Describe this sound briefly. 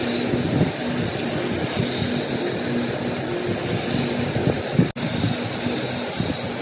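Battery-powered toy trains running on plastic track: small electric motors whirring steadily while the wheels click and rattle over the track.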